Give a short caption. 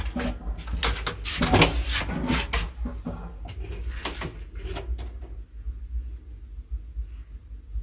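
An old lift's wooden doors and folding metal lattice gate being worked by hand: scattered clicks and knocks.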